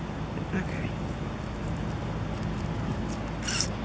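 Steady outdoor background noise with a faint low hum, and one short hissing rustle near the end.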